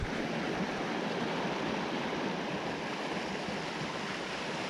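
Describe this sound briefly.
Steady rush of the Pedernales River pouring through a narrow channel and small cascade in the limestone.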